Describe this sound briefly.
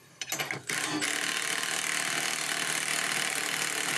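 Small metal clicks as a washer and nut are fitted by hand onto the jackshaft.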